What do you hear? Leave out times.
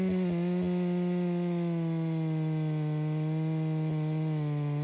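Ported two-stroke Neotec NH843 chainsaw (a Husqvarna 543XP clone with its base gasket deleted) revved to full throttle and bucking through a log, the engine pitch sagging and recovering under load as the chain cuts.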